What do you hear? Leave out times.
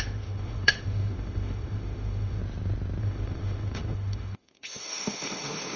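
Electric hand mixer working a cream cheese mixture in a bowl.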